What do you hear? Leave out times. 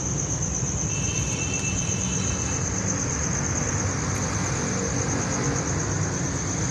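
Steady high-pitched insect trill over a low, steady background rumble.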